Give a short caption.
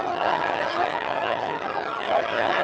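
Many voices talking and shouting over one another in a steady clamour: players celebrating a goal.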